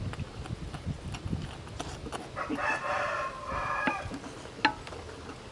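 A rooster crows once, a call of about a second and a half starting nearly two and a half seconds in. A couple of sharp clicks follow near the end.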